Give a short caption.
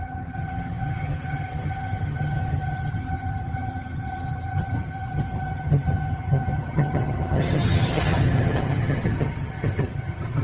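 Japanese level crossing warning bell ringing steadily while Kagoshima City streetcars run over the crossing with a low rumble and wheel clatter on the rails.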